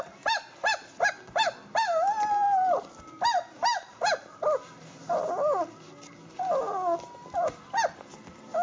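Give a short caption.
Three-week-old puppies whining and yelping in high-pitched voices.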